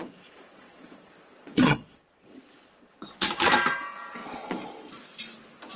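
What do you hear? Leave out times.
Knocks and clatter of a cooking pan and cooktop being handled and set down, a few separate clunks.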